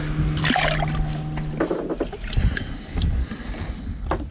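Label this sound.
fish splash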